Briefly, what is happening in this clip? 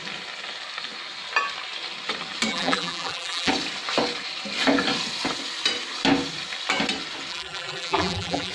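Chicken curry frying in a metal kadai with a steady sizzle, while a flat metal spatula stirs and scrapes it. Irregular clinks and scrapes of metal on the pan run throughout.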